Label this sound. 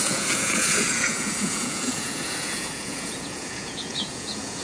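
ambience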